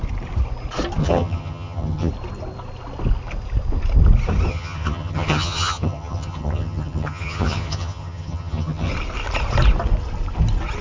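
Wind rumbling and buffeting on the microphone over boat and water noise at sea, with a few sharp knocks from handling a spinning rod and reel.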